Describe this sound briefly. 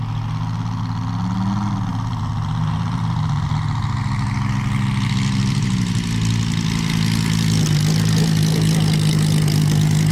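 Moki 250 four-stroke radial engine of a large RC biplane running steadily at low throttle through the landing approach and rollout.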